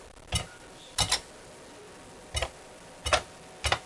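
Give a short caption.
Keystrokes on a VZ-series home computer keyboard as a BASIC line is typed: about ten short clicks at an uneven typing pace, some in quick pairs.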